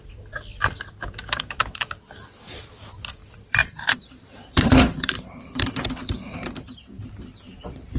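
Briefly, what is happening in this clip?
Steel tools clinking and clanking on a scooter clutch and torque-driver assembly: a holder tool and ring spanner knocking on the metal as its centre nut is worked.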